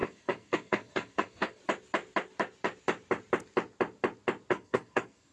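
Mallet tapping a large floor tile down into its mortar bed to level it: a quick, even run of knocks, about four a second, that stops shortly before the end.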